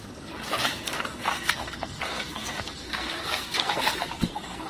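Shallow muddy ditch water sloshing and trickling around a person wading through it and groping with his hands, with scattered small splashes.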